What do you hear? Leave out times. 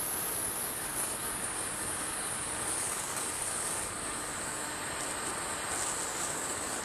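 Onboard audio of a Firstar2000 RC model plane in flight: steady wind rush over the airframe mixed with the high whine of its motor and propeller.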